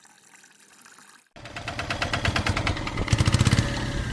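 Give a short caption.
Water trickling from a small pipe into a shallow puddle.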